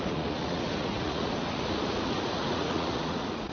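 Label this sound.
ocean waves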